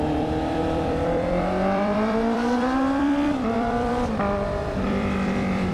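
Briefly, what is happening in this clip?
Honda CB650R's inline-four engine pulling hard.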